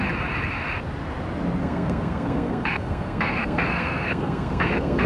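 Air traffic control radio on the airband, a narrow, tinny signal that cuts off about a second in and then keys on and off in several short bursts from about three seconds in. Beneath it runs a steady low rumble of airport noise.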